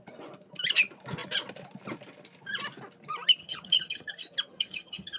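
A dog and a cat play-fighting: a fast run of short, high squeaks and yelps, two or three a second, thickest in the second half, with scuffling in between.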